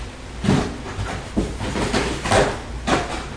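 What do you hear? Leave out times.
Trading cards and packs being handled on a table: irregular light taps and rustles.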